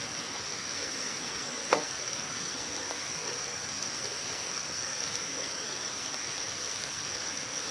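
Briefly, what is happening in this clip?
Steady high insect drone over a hiss of running water.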